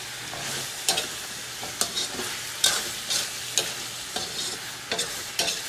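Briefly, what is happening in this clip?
Vegetables sizzling in a metal wok while a metal spatula stirs and scrapes them, with irregular clinks and scrapes of metal on metal over a steady frying hiss.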